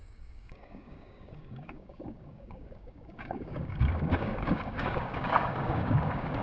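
A hooked bass thrashing and splashing at the water's surface, starting about three seconds in and going on in repeated splashes.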